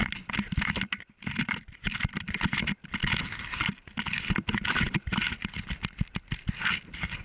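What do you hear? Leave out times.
Action camera being handled: a dense run of irregular knocks and scrapes on its housing and microphone.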